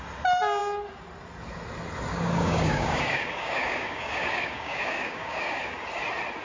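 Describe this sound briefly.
A passing train gives a short horn blast.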